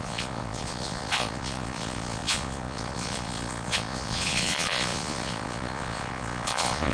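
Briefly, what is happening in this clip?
Knife and plates clattering as a cooked gözleme is cut on a wooden board and plated.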